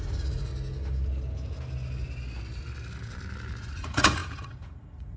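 A plastic toy monster truck drops into a clear plastic storage bin and lands with a single sharp clatter against the toy cars inside, about four seconds in.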